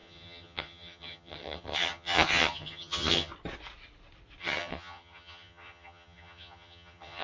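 Filament tape being handled and rubbed down by hand onto a Depron foam wing: several short scratchy rubbing bursts, the loudest about one and a half to three seconds in.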